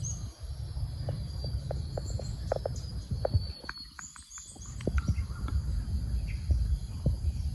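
Outdoor garden ambience: a steady high insect drone, short bird chirps and scattered ticks over a low rumble, quieter for a moment about halfway through.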